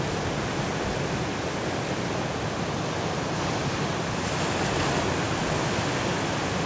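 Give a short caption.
Heavy surf breaking and washing up a pebble beach: a steady rush of foaming waves.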